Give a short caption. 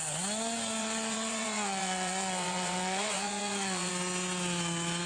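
Two-stroke gas chainsaw running at high revs while cutting through a pine log.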